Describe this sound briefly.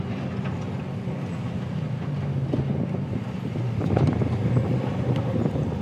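An engine runs steadily in the background with wind on the microphone, mixed with scattered light metallic clicks of hand tools against a radiator hose clamp.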